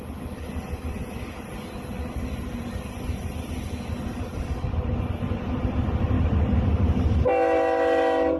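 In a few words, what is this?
freight train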